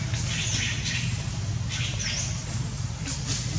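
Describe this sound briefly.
Small birds chirping.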